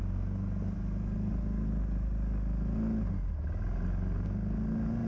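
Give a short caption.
Engine of an old Honda off-road vehicle running under way, its pitch rising and falling with the throttle a few times.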